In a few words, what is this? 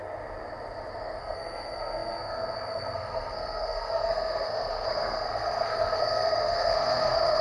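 train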